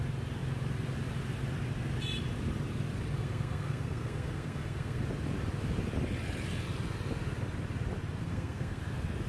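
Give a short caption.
Steady motorbike and car traffic.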